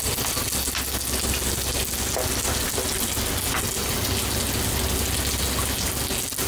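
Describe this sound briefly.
Chicken strips and frozen waffles frying in oil on a hot Blackstone flat-top griddle: a steady sizzle with scattered small pops and clicks.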